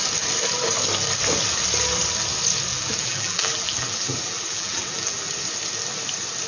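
Sliced onions, green chillies and whole spices sizzling steadily in hot oil in a steel pan, with fine crackling throughout.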